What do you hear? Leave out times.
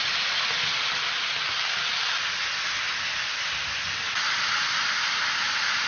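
HO scale model trains rolling along sectional track, a steady running noise of wheels and motors that jumps in level at each change of shot.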